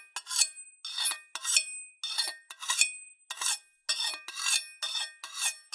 Sound effects > Objects / House appliances
A recording of a kitchen knife being scraped across a sharpener with various speeds and force.